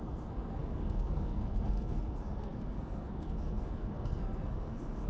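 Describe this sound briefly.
Steady low rumble of a car's road and engine noise, heard from inside the cabin while driving at a cruising speed.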